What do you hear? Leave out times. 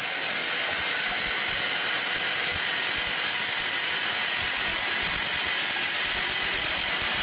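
Tempomatic rotisserie spit motor, a small electric geared motor, running steadily with a continuous whir.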